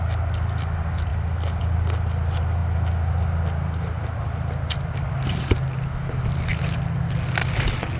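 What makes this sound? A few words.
chewing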